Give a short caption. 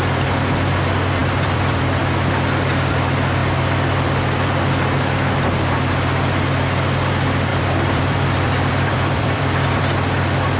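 Caterpillar D6C crawler dozer's diesel engine running steadily under load while its blade pushes hay and manure, heard close to the machine.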